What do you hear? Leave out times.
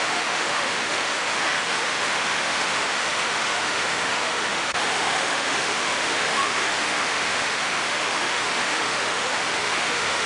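Rain falling steadily and evenly, no single drop or break standing out.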